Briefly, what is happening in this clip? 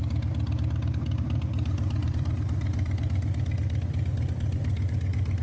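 Harley-Davidson FXDB Street Bob's air-cooled V-twin idling steadily through its stock chrome dual exhaust, with an even low note that neither rises nor falls.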